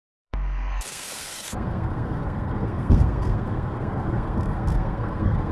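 Silence, then a brief burst of static hiss, then steady road and engine noise heard from inside a moving car through a dashcam microphone, with a few faint clicks.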